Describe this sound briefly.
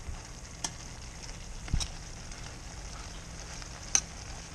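Shrimp in garlic butter sizzling steadily in a frying pan, with a few short clicks of a utensil against the pan as it is stirred.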